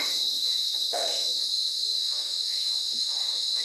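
Steady high-pitched insect trill, with a few faint clicks and one small knock about a second in from the fan blade's plastic spinner cap being turned by hand.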